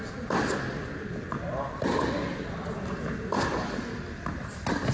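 Tennis balls struck with rackets in a rally, four sharp hits about one and a half seconds apart, with fainter ball bounces between them. The hits echo in a large indoor tennis hall.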